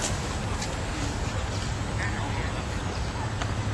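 Outdoor ballfield ambience: a steady low rumble with a few faint, distant calls in the middle and a sharp click near the end.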